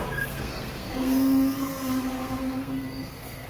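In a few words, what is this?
subway train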